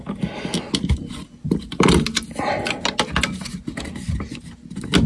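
A 6.5 Creedmoor cartridge being pressed into a 3D-printed plastic rifle magazine against a stiff follower spring: small scrapes and clicks of brass on plastic, with a sharper click about one and a half seconds in and another near the end as the tenth round goes in.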